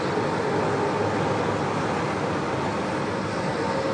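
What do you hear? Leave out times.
Diesel engines of a road-milling machine and its trucks running steadily at a distance: a continuous drone with a low hum.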